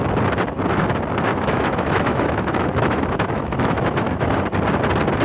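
Wind buffeting the microphone of a moving car, loud and fluttering over the steady rush of the car travelling at speed.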